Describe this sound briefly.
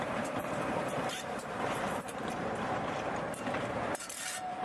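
Class 47 diesel locomotive's Sulzer twin-bank V12 engine running as it passes close by, with sharp clicks from the wheels over the track.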